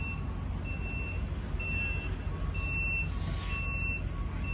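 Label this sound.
backup alarm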